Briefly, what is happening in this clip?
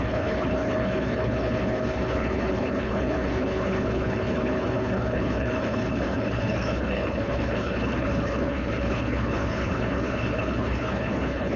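Bombardier B-series electric multiple unit heard from inside a carriage while running at speed: a steady heavy rumble of wheels on rail, with a faint whine of several steady tones over it.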